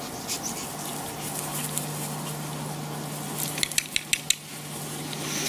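Five quick, sharp clicks in a row about four seconds in, over a faint steady low hum.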